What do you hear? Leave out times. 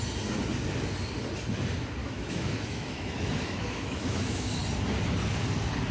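Double-stack container well cars of a Norfolk Southern intermodal freight train rolling past close by: a steady, loud rumble and clatter of steel wheels on the rails.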